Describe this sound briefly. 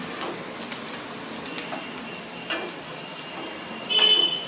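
Chopped onions frying in a steel kadai while a spatula stirs and scrapes them, giving a sizzle with scattered sharp clicks.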